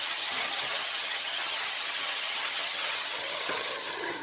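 Water poured into a hot pan of browned pot stickers hissing and sizzling loudly as it flashes into steam, the steaming stage that follows the browning. The hiss quietens a little near the end as the lid goes on.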